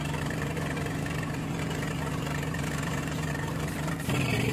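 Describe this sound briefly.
Engine of a bagang lift-net fishing boat running steadily with a low, even drone.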